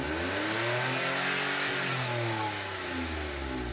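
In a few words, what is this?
car engine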